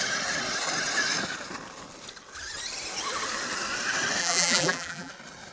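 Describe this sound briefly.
Traxxas Summit RC truck's brushless motor and drivetrain whining as it is driven hard across sand. The high whine rises and falls with the throttle and drops away briefly several times.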